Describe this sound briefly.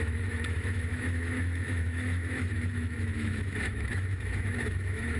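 Streetstock dirt-track race car engine at racing speed, heard from inside the cockpit.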